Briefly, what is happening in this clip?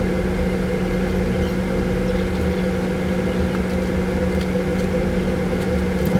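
A steady electrical or ventilation hum with several held tones, with a few faint ticks and taps scattered through it.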